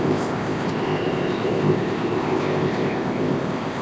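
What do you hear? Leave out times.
Steady city traffic noise.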